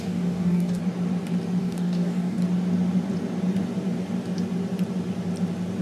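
A steady low motor hum, the loudest thing, over the soft hiss and splash of coconut-milk pudding mixture pouring from a jug into plastic cups, with a few faint clicks.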